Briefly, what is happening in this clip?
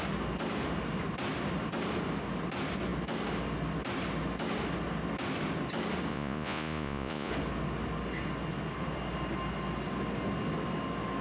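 Commercial laundromat tumble dryer running loudly.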